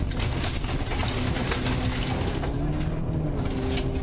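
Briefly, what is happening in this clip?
Rally car's engine driven hard, heard from inside the cabin: the engine note climbs and drops again and again with gear changes and lifts, over a steady rumble of tyres on gravel.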